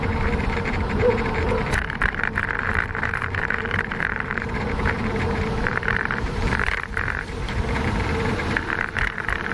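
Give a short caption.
Wind rumbling on the microphone and tyre noise on asphalt while riding a bicycle, a steady rushing that swells and dips with a faint hum underneath.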